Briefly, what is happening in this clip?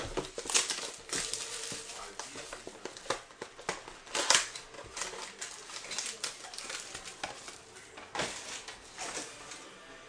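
Plastic shrink wrap and foil trading-card pack wrappers crinkling and tearing as a Panini Prizm football blaster box is unwrapped and its packs ripped open. A few light clicks come first.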